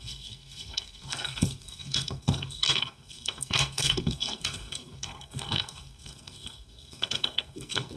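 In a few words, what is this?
plastic bag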